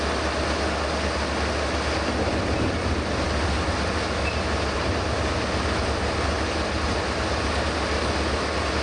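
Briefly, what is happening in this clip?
Tractor engine running steadily under load, driving a PTO-powered grain conveyor, with maize rushing through the auger into a rail hopper wagon. It is a continuous low hum under an even rushing noise, unchanged throughout.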